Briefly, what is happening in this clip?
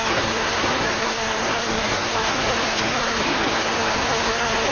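Steady rush of fast-flowing water from Yudaki falls and the Yukawa river running beneath a wooden footbridge, with the river carrying a lot of water.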